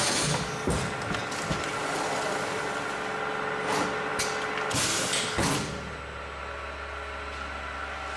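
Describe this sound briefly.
Automatic tray sealer running: a steady machine hum broken by several short hisses of air released as the sealing station cycles.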